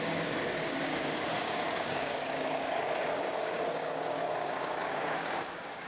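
Electric model train running past close by: a steady rumble of the motors and wheels on the track, with a faint hum. It drops in level after about five and a half seconds as the locomotives go by and the freight cars follow.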